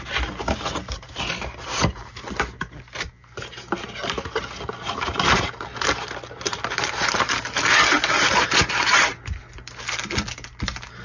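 Cardboard trading-card blaster box being opened by hand: irregular tearing, scraping and rubbing of card stock, with the foil card packs rustling as they are handled, and brief pauses about three and a half seconds in and near the end.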